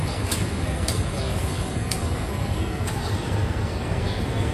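Sharp mouth clicks and smacks of chewing, a few at irregular gaps about a second apart, over a steady low background rumble.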